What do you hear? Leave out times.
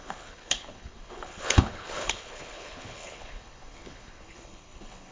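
Hose-fed steam iron pressing kurta seams, giving off short bursts of steam hiss.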